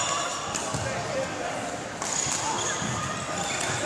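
Badminton rackets hitting shuttlecocks in a feeding drill: about four sharp clicks, the loudest right at the start. Between the hits, court shoes squeak briefly on the floor, with voices echoing in the hall behind.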